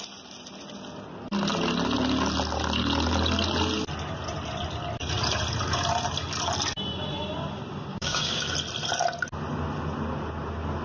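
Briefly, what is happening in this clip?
Water running and sloshing as soaked black lentils are rinsed, heard in several short clips that cut abruptly from one to the next.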